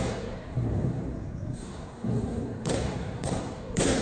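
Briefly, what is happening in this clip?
A medicine ball is thrown again and again against a wall target during wall-ball shots, each throw a sharp thud ringing out in a large gym hall.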